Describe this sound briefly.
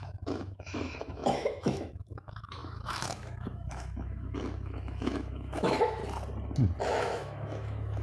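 Close-up crunching and chewing of white fried kerupuk crackers, in irregular crisp bites.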